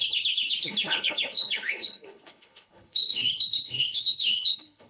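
Birdlike whistling: a fast trill of about eight chirps a second that ends in a falling slide about two seconds in, then after a short pause a run of short chirps that each drop in pitch.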